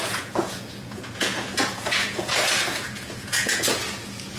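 Packaging being handled: rustling plastic wrap and light knocks of foam case lids and accessory packets, in irregular short bursts.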